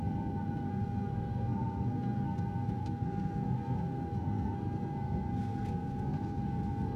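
A steady low rumble with a constant mid-pitched tone running over it and a few faint clicks scattered through.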